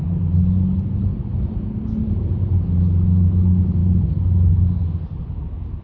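A motor vehicle's engine running close by, a low rumble that swells and fades away near the end.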